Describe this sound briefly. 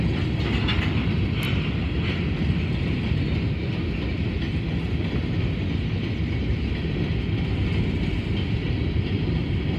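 Covered hopper cars of a freight grain train rolling past.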